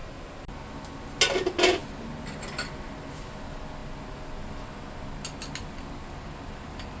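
Two loud metal clanks of kitchen utensils against a pot about one and a half seconds in, followed by a few lighter clinks, over a steady kitchen hum.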